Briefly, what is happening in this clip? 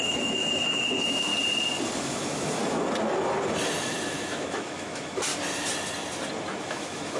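London Underground 1962 Stock rail adhesion train running past, its wheels and running gear making a steady rumble.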